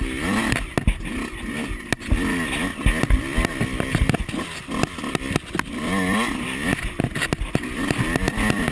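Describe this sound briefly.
Yamaha YZ125 two-stroke single-cylinder motocross bike engine being ridden, its pitch rising and falling again and again as the throttle is opened and closed through the gears. Frequent sharp knocks and rattles run through it.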